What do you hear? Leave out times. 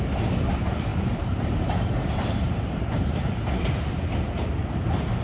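A vintage subway train of BMT Standard and R1/9 cars rolls slowly through the station with a steady rumble, its wheels clacking over the rail joints.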